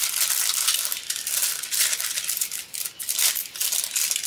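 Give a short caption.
Hard plastic toy playset pieces clicking and tapping as they are handled and fitted together.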